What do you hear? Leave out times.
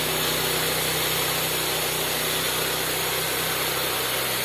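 Homemade bandsaw sawmill running steadily, its small engine driving the band blade as the mill head saws along a log.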